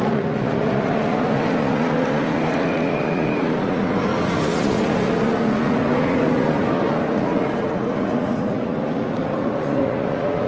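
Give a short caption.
Several racing car engines running at once, their pitch slowly rising and falling, overlapping throughout.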